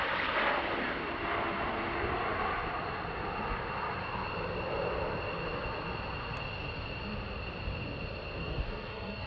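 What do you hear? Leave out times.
Four Pratt & Whitney F117 turbofans of a C-17 Globemaster III on a low demonstration pass.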